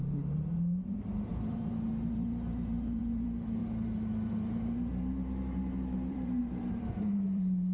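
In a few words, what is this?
garbage truck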